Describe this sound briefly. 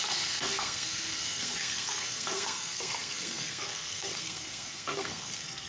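Chopped onions sizzling in hot mustard oil in a stainless steel kadai while a wooden spatula stirs them, with a few scrapes and knocks of the spatula against the pan. The sizzle slowly fades.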